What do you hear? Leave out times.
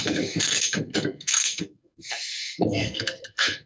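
Socket ratchet clicking in quick runs of strokes as it turns a fastener on the shaft end of a Bosch car alternator, with metallic clinks from the tool and housing. It comes in bursts with short pauses between.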